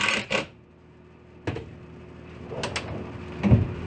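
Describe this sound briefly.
Cordless drill/driver driving screws to fasten a drawer slide into a cabinet.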